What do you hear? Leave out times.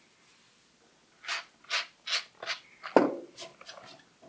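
Curved grooming scissors snipping a small dog's foot hair: a few scattered snips early on.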